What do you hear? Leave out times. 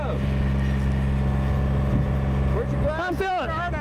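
Engine of a crack-sealing rig running at a steady speed, a constant low hum, with voices talking over it in places.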